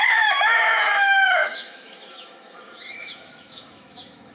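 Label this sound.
rooster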